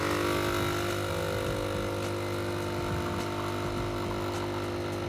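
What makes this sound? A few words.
espresso machine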